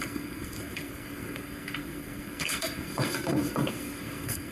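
Pliers working the metal clamps on an HP LaserJet 6L's sheet-steel frame: a few faint clicks, then a cluster of sharp metal clicks and knocks about three seconds in.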